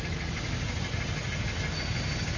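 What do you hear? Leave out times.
Jeepney engine running with a steady low rumble, heard from inside the open-sided passenger cabin.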